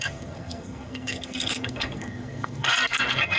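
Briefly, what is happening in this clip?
Metal parts clinking and clattering as a motorcycle is taken apart by hand.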